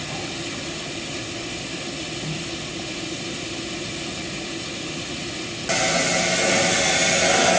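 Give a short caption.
Narrow-gauge steam tank locomotive hissing steam while it stands and turns on a turntable.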